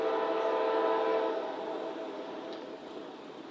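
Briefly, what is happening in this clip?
CSX freight locomotive's multi-chime air horn sounding for a grade crossing, several notes together as one chord: a long blast, a short blast.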